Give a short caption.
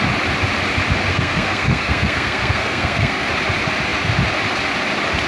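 Steady hiss with irregular low rumbling, like air buffeting the microphone.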